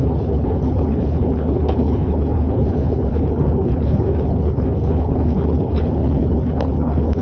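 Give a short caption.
Airliner cabin noise in flight: a loud, steady low rumble of jet engines and rushing air, with a few faint ticks.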